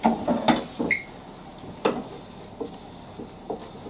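A metal spatula clinking and knocking against a frying pan on a gas hob as a sandwich is turned. A quick run of knocks in the first second, one ringing briefly, another about two seconds in, then lighter taps, over a faint frying hiss.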